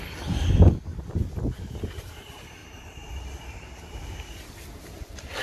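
Driver's door of an SUV being opened, with a few low thumps and handling knocks about half a second in, then quieter rustling handling noise.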